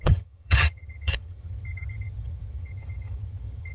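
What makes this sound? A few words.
car chime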